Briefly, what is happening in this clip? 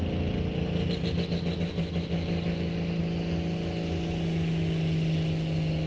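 Diesel pro stock pulling tractor engine under full load dragging a weight-transfer sled.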